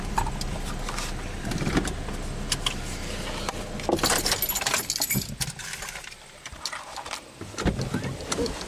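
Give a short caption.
Low rumble inside a car.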